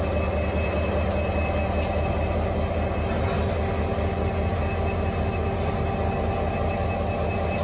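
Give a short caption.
Aurizon 2300 class diesel locomotive crawling across a street crossing. Its engine gives a steady low rumble.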